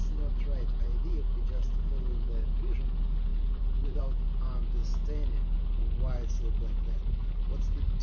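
A boat's engine running with a steady low rumble, with people's voices talking over it.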